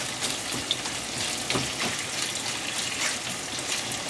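Chicken pieces coated in cornstarch sizzling in hot olive oil in a skillet, a steady frying hiss with scattered small pops, as a spatula stirs and breaks up the pieces.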